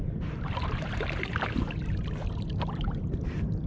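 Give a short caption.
Shallow bay water sloshing and lapping right at the microphone at the surface, with light splashes over a steady low rumble of water and wind.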